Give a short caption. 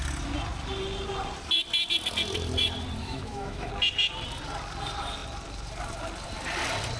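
Busy town street traffic heard from a moving motorcycle: vehicle horns beep repeatedly.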